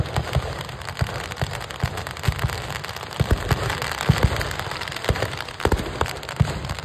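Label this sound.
firecrackers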